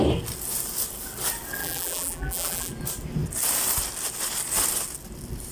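Thin plastic bags filled with ground ginger powder being handled and lifted, rustling and crinkling in irregular bursts, with the powder shifting inside.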